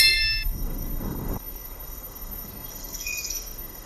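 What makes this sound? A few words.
insects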